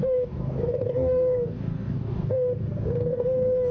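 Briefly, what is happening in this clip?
White Barbary dove (puter putih) cooing.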